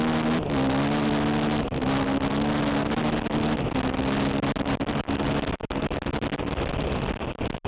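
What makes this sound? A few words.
dirt bike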